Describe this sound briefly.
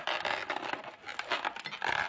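Long latex modelling balloon being twisted and squeezed by hand, its rubber squeaking and rubbing in a continuous irregular run of squeaks.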